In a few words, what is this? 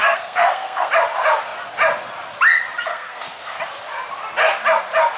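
dog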